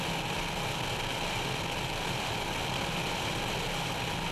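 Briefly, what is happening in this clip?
Skater 368 offshore racing catamaran's engines running hard at racing speed, a loud, steady drone heard from inside the enclosed cockpit, with rushing wind and water noise under it.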